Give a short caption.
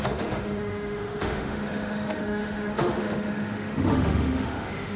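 Hydraulic metal-chip briquetting press running.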